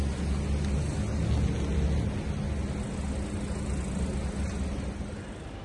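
Low, steady engine rumble of a nearby vehicle heard outdoors, easing off slightly near the end.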